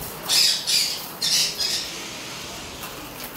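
A bird calling: four short squawks, the first about half a second in and the last near the middle.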